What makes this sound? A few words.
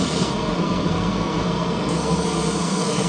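airbrush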